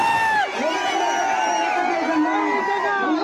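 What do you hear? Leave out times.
A large crowd shouting and cheering, many voices overlapping loudly and without pause.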